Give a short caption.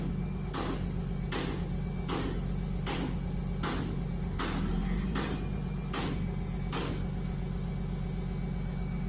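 Wheel loader's diesel engine idling steadily, heard from the cab.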